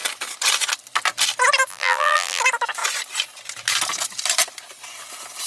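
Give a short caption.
A printer being unboxed by hand: cardboard box flaps and packing handled, a plastic bag crinkling and foam inserts rubbing as the printer is lifted out, with scattered knocks and clicks.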